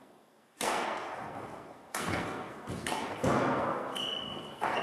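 Badminton rally in a gym hall: rackets strike the shuttlecock four times, about once every second and a half, each hit sharp and echoing. There is a brief high squeak near the end.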